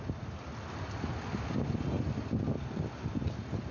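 Steady low rumble of wind on the microphone mixed with outdoor traffic noise.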